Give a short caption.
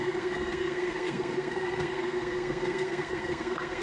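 KitchenAid Classic stand mixer running with a steady motor hum as its beater works chopped walnuts into thick quick-bread batter.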